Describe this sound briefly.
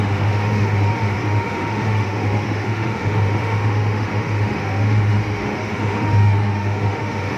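A motor boat's engine running steadily under way, a constant drone mixed with the rush of water from the wake along the hull.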